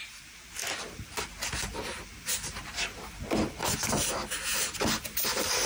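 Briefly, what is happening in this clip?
Pages of a large hardback photo book being turned by hand: a few faint paper rustles and soft taps, with near silence between them.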